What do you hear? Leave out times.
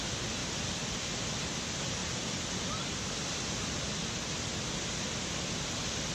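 Steady rush of falling or tumbling water, loud and unchanging throughout.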